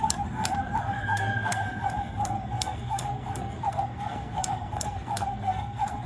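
Jump rope slapping the ground with each turn, a crisp regular click about three times a second, over a steady wavering background tone.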